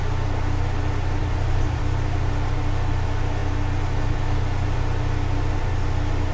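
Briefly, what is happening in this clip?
Steady low droning hum with an even hiss over it, unchanging throughout.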